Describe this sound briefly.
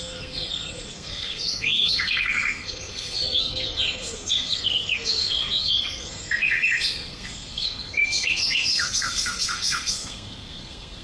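Songbirds singing.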